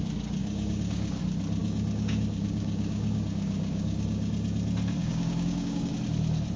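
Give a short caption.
VW Gol G2 CHT engine running at low revs as the car is eased back and forth on the clutch, with a few light knocks. There is only a slight noise on clutch engagement, which the owner puts down to the clutch pedal height being set too high so it engages late and judders.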